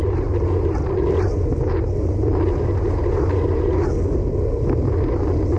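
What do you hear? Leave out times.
Wind buffeting the microphone of a handlebar-mounted action camera on a road bike moving at about 23 mph, over the steady rumble of the tyres on rough asphalt, with scattered small knocks from bumps in the road.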